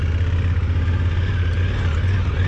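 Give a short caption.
Motorcycle engine running steadily as the bike rides along at low speed, heard from the bike itself: a constant low hum with a thin, wavering higher whine over it.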